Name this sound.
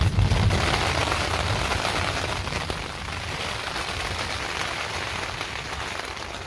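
thunderstorm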